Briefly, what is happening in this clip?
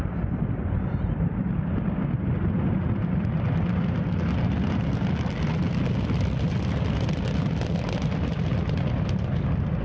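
Antares rocket's two AJ26 first-stage engines at launch.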